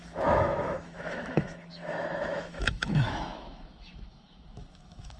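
Dry leaves and grass rustling in several short bursts as a landed largemouth bass thrashes while held down by hand, with a couple of sharp clicks about three seconds in.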